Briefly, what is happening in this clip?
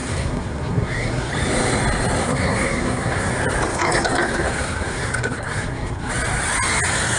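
Radio-controlled racing cars driven fast on paving, their motors giving a high-pitched whine that swells and fades and glides up and down in pitch as they accelerate and pass.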